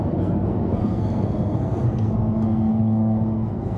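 Steady low road and engine rumble heard inside the cab of a moving pickup truck, with a steadier hum coming in for about a second and a half in the middle.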